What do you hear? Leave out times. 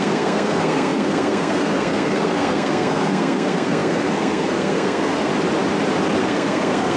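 Steady, unchanging roar of a stalled subway train standing at a station platform.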